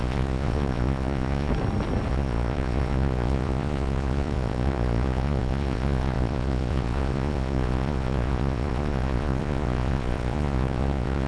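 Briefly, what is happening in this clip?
Multirotor drone's propellers and motors running steadily, heard through the drone's own camera microphone, with wind noise on the mic.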